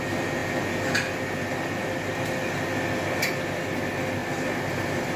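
Steady drone of running kitchen equipment, with a faint high hum over it. A couple of light clicks come about one and three seconds in.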